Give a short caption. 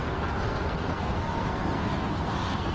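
Kawasaki Ninja 400's parallel-twin engine running hard at racing speed, its pitch rising and falling with the throttle and gears, under heavy wind noise on the bike-mounted camera.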